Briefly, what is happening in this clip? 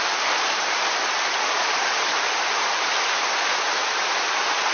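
Waterfall: water pouring and splashing in a steady, even rush, more hiss than deep rumble, with no breaks or changes.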